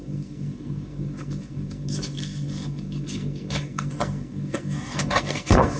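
Paper rustling and small clicks as a picture book's pages are handled, then a louder, brief swish near the end as a page is turned. A faint steady low hum lies underneath.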